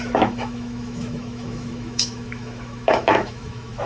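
A few light knocks and metallic clicks as a folding pocket knife and small boxes are handled and set down on a hard tabletop. The loudest pair comes about three seconds in.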